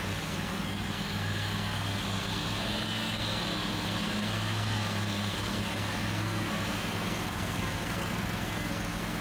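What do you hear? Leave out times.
61-inch Scag Cheetah zero-turn mower with its 34-horsepower engine running steadily at mowing speed, a continuous, even engine hum.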